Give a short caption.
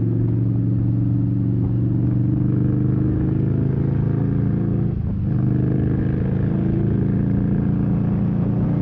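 Motorcycle engine running steadily under way, with low wind rumble on the microphone.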